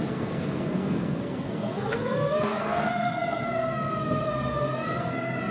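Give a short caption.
Fire engine siren heard from a car following it. A faint tone slowly falls away.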